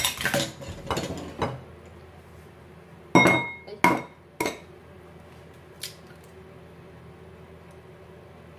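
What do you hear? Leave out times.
Short clusters of glassy clinks and knocks on glass mixing bowls as a wire whisk is tapped against a bowl and eggs are cracked on a bowl's rim. There are three main bursts of a few sharp knocks each, some with a short ring, and a single click later on.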